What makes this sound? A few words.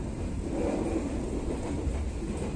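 train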